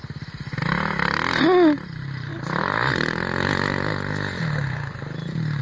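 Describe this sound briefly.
Kawasaki KX450 motocross bike's four-stroke single-cylinder engine revving up and falling back again and again as it is ridden round a dirt track.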